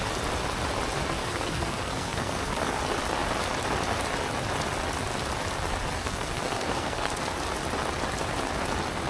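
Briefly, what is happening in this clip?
Heavy rain pouring onto paved sidewalk and road, a dense steady hiss of drops on wet pavement.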